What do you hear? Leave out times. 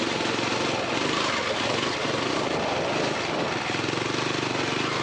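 A mini bike's small single-cylinder four-stroke engine running under throttle on a dirt trail, its steady note mixed with a rush of wind and trail noise.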